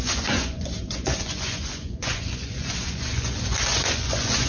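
Black plastic wrapping being ripped and pulled off a canvas painting: crinkling with several sharp rips, the loudest about half a second in and again near the end.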